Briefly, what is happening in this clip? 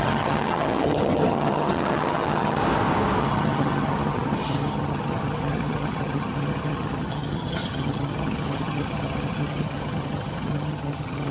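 Road traffic: cars pass by one after another, each engine note swelling and fading.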